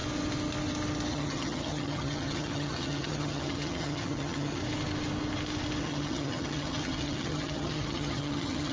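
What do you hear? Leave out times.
Submerged arc welding machine running a weld pass on steel: a steady hum with a constant crackling hiss.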